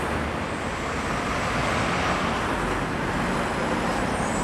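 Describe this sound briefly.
Road traffic on a city street: cars and other vehicles passing, a steady wash of engine and tyre noise.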